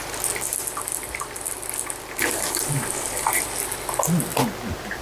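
Spice jar of cumin powder being shaken and tapped over a pan, making faint rattles and light clicks, with the sharpest click about four and a half seconds in.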